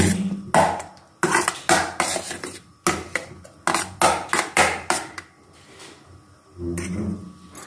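Metal spoon clinking and scraping against a glass bowl while stirring mayonnaise and cream together, a quick run of knocks about three a second that stops about five and a half seconds in.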